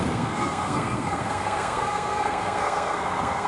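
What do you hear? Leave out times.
A train running past along the line: a steady noise of wheels on rails with a few thin squealing tones.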